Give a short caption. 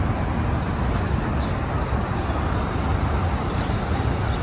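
Street traffic noise.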